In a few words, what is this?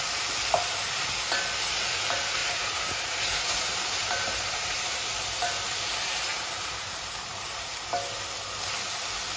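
frying food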